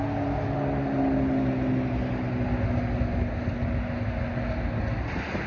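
Steady freeway traffic noise with a low engine drone running through it; the drone slowly falls in pitch and fades out near the end.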